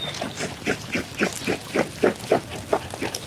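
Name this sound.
scrubbing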